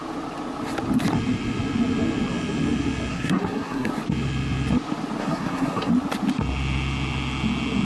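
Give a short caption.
Underwater ambience picked up through a camera housing: a steady low drone with scattered sharp clicks and a few swells in level.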